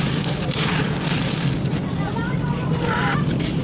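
Hands scooping and crumbling dry dirt, a gritty crackle of small grains and clods breaking, with a sharp click a little under half a second in. Faint wavering calls sound in the background in the second half.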